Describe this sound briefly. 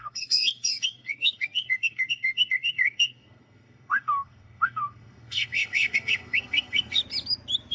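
Male cucak ijo (green leafbird) singing in bursts: fast runs of repeated chirps and whistled notes, many sliding down in pitch, broken by short pauses between phrases.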